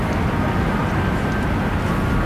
四號公園, Zhonghe Dist., New Taipei City - garbage truck on arrival
garbage truck on arrival, in the Park, Sony ECM-MS907+Sony Hi-MD MZ-RH1